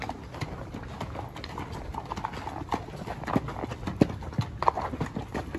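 Horse hooves clopping at a walk on the wet, rocky bed of a shallow creek, in an irregular run of sharp knocks.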